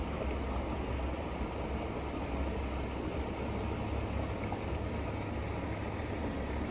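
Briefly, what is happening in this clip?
Creek water rushing over a low concrete crossing: a loud, steady rush with a deep rumble underneath.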